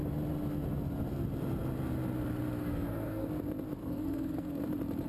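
Quad ATV engine running steadily while riding along a dirt road, with a brief dip in loudness about four seconds in.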